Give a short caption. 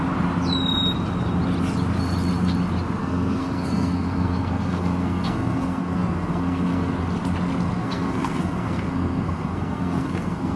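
A steady low motor hum from a distant engine.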